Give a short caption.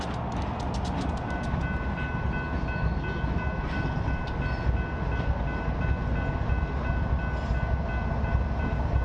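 A freight train rolling past on steel wheels.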